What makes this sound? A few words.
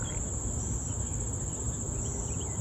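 insects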